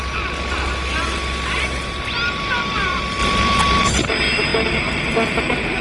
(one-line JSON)
{"title": "Smíchovská pláž", "date": "2011-04-07 12:51:00", "description": "Radios on the Smíchov beach near Železniční most are being re-tuned in realtime according to sounds of Vltava - Moldau. Underwater sonic landscapes and waves of local boats turn potentiometers of radios. Small radio speakers bring to the river valley voices from very far away…", "latitude": "50.07", "longitude": "14.41", "altitude": "187", "timezone": "Europe/Prague"}